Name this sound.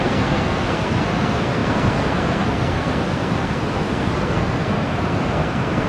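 ocean surf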